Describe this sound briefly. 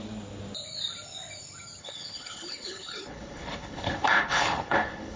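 Birds chirping over a steady high insect drone.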